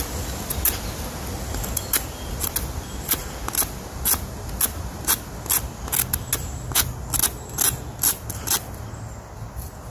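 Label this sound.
knife whittling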